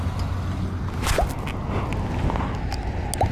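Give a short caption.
Triumph Tiger 800 motorcycle's three-cylinder engine idling with a steady low rumble.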